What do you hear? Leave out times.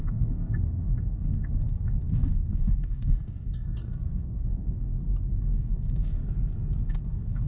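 Cabin sound of a Genesis G70 Shooting Brake driving through town: low rumble of the 2.0-litre turbo four-cylinder and tyres, with a light, evenly spaced ticking.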